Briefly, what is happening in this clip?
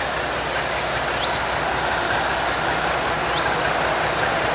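Diesel locomotive V2.004 approaching at low speed with its museum train, its engine running as a steady low hum that grows steadily louder as it nears.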